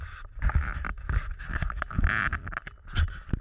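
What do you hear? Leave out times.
Wind buffeting an action camera's microphone: a steady low rumble.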